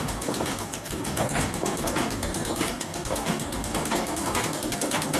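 Sewing machine running fast and steadily, its needle mechanism clattering at about ten stitches a second, then stopping just before the end.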